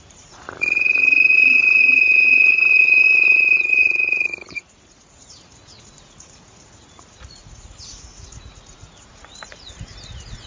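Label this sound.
bird call whistle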